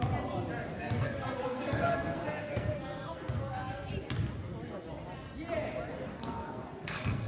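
Basketball being dribbled on a gym floor, a low bounce about once a second, echoing in the hall, with voices in the background.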